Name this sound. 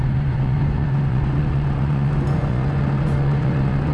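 vehicle engine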